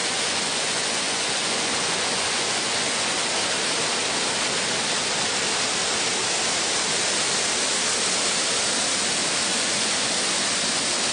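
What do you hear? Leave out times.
Waterfalls and cascades of a rocky mountain stream, water pouring and rushing steadily and loudly.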